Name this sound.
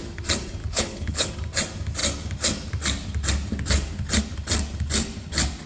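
vegetable slicer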